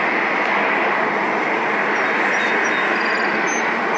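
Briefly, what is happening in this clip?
Boeing 767-200 climbing out after takeoff: the steady jet roar of its two turbofan engines, slowly fading as the aircraft recedes.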